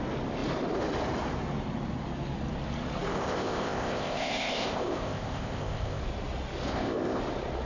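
Sea waves washing in: a rushing noise that swells and fades three times over a steady low rumble.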